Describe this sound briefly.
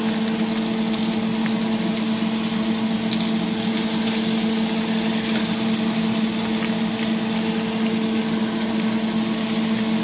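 A small motor or fan humming steadily on one low tone with its octave, with a few faint clicks and scrapes from a spatula stirring potatoes in a nonstick pan.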